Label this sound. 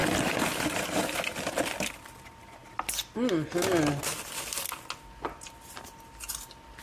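popcorn bowl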